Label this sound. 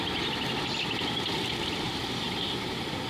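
bird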